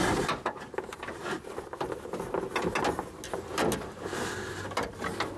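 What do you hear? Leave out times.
Steel fish tape being fed out of its plastic reel and pushed through a hole in a truck's headliner.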